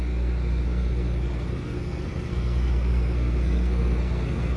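Heavy wrecker's diesel engine running steadily with a deep hum, growing louder about halfway through.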